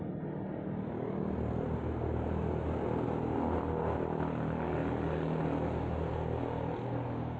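An engine passing by: a steady drone that swells to a peak about halfway through and then fades away.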